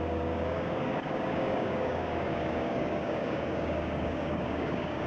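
Motorboat engine running at a steady speed, over a constant haze of wind and water noise.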